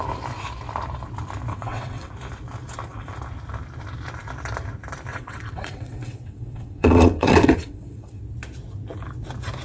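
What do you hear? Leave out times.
Hot water poured from a stainless-steel electric kettle into a paper cup, a steady stream.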